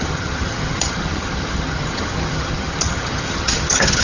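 Small plastic gearbox parts of a robot kit clicking and tapping as they are handled and fitted together by hand: a few separate clicks, then a quick run of clicks near the end, over a steady background hiss.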